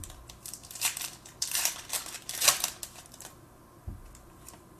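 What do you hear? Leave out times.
Cellophane wrappers of basketball-card cello packs being torn open and crinkled, with the cards inside being handled. Irregular crackles and rustles come and go, with short quieter gaps between them.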